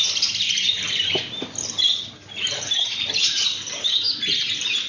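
A flock of budgerigars chattering and chirping continuously, with a short lull about two seconds in and a few faint clicks.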